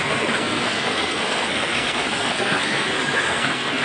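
Shallow river current rushing steadily over rocks, right at the microphone held at water level.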